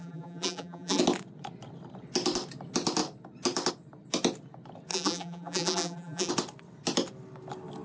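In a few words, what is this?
angle grinder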